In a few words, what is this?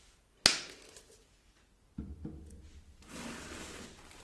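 spray bottle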